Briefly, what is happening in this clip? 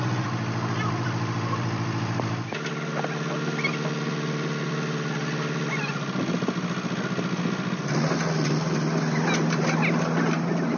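A motor running at a steady speed.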